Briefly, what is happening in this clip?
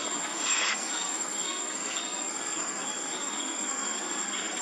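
Steady high-pitched insect buzzing, with a few soft clicks.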